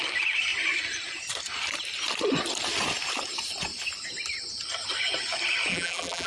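Crackling and rustling of dry twigs and brush, with a cluster of sharp clicks and knocks about one and a half to two and a half seconds in, as a hooked snakehead is hauled up onto the bank. A steady high insect buzz comes in near the end.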